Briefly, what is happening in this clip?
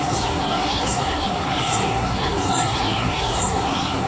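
Songbirds chirping and singing in many short calls over a steady background hum.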